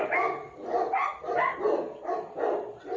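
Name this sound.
dog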